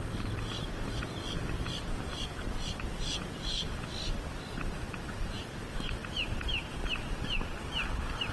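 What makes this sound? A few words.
footsteps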